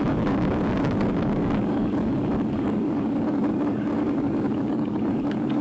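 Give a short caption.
Loud, steady rumble of wind and riding noise on a bicycle-mounted camera's microphone, with a few faint knocks and rattles.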